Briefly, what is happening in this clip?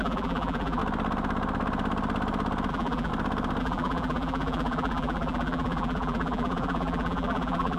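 Single-cylinder diesel engine of a công nông farm cart running steadily under heavy load as it hauls a full load of firewood up a dirt slope.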